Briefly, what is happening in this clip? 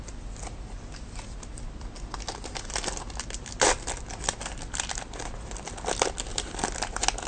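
Trading cards and pack wrapper being handled: faint rustling and crinkling.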